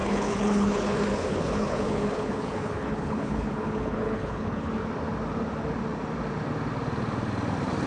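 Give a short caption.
Road traffic: a steady rumble.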